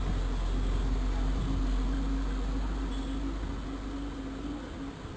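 Steady low engine rumble with a droning hum, fading away about four and a half seconds in.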